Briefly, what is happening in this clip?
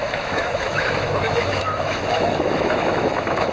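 Wind buffeting the microphone over sea water washing around a boat's hull.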